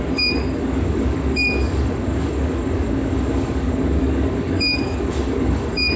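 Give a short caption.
CNY E900 computerised embroidery machine beeping.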